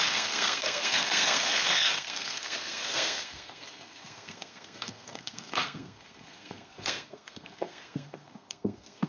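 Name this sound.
plastic bag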